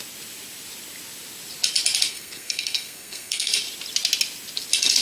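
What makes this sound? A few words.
ratchet puller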